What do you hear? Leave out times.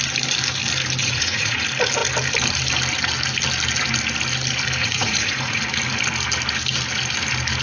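Kitchen tap running a thin, steady stream of water into a stainless steel sink.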